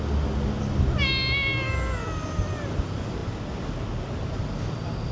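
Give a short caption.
Stray cats meowing.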